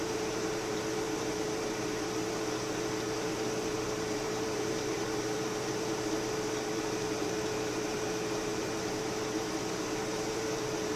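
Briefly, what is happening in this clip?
Steady machine hum: two held low tones over a faint even hiss.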